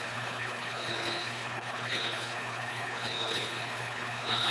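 Belt-driven fly cutter on a rose engine ornamental lathe running with a steady motor hum while cutting flutes into ash wood. A higher whine swells about once a second, four times, as the cutter bites into the wood.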